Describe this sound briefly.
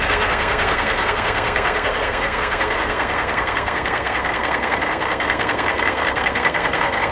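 Radio-controlled model truck, a converted Bruder Mack Granite, driving.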